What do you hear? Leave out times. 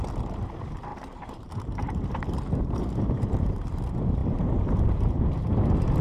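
Mountain bike descending a dry dirt trail at speed.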